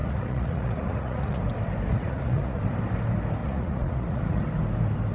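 Harbour tug's diesel engines running with a steady low rumble.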